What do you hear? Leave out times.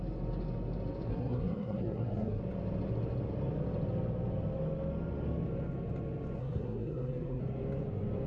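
Farm tractor's engine and drivetrain running steadily, heard from inside the cab.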